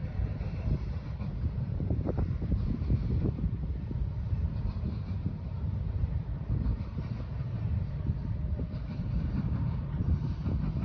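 Double-stacked container cars of a freight train rolling past: a steady low rumble of steel wheels on rail with occasional clicks.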